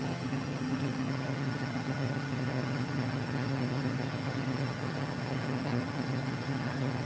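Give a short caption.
Steady low electrical hum over a constant hiss, unchanging throughout.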